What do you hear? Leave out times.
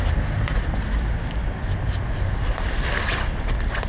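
Street ambience: a steady low rumble of distant traffic and wind on the microphone, with scattered clicks and rustles from handling.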